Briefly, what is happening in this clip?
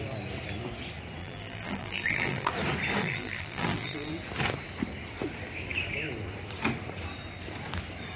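Steady high-pitched drone of insects.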